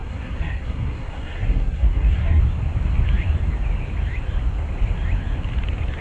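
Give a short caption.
A bird bathing in a shallow pool, splashing and fluttering its wings in the water in many small, irregular splashes, over a steady low rumble.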